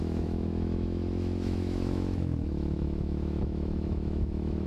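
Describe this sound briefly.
Husqvarna 630 supermoto's single-cylinder four-stroke engine through open FF by Fresco slip-on exhausts with no dB killer.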